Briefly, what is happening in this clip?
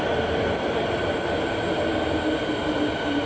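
Metro train pulling into the station on the opposite track.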